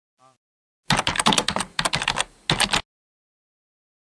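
A quick run of sharp clicks, about fifteen in two seconds, with a brief pause before the last few; they stop about three seconds in.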